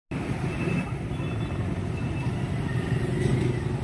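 Street traffic: motorcycle and motor-tricycle engines running and passing, a steady low rumble.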